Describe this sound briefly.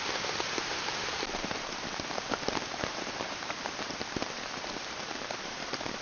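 Steady rain falling through forest foliage, with many separate drops tapping close by. Its strength changes abruptly a few times.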